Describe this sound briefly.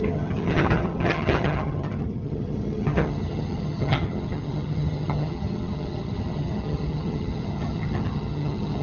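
Excavator's diesel engine running steadily under load, with several short clanks, knocks and rattling bursts from the machine and its bucket as it works.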